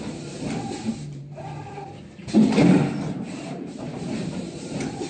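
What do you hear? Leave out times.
WIRESTAR PB-580S automatic calendar punching and wire-binding machine running its cycle.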